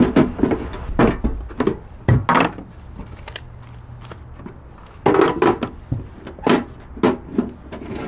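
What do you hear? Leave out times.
A small lockbox being handled on a table: its latch and lid click and knock as it is opened and shut, with envelopes and papers rustling in between.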